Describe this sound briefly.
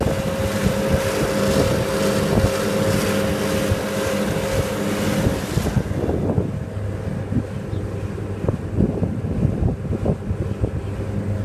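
Refrigeration condensing unit running: the Copeland semi-hermetic compressor humming steadily with its condenser fans.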